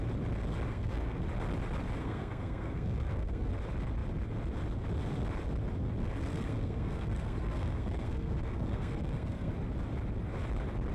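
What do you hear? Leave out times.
Wind buffeting the microphone of a camera mounted on a moving vehicle, a loud steady rumble with a low drone underneath from the vehicle and road.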